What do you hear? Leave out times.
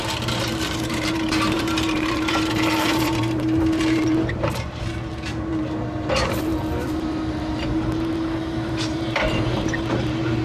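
Timber truck's hydraulic crane at work: the engine and hydraulic pump hum steadily while the grapple handles logs on the load.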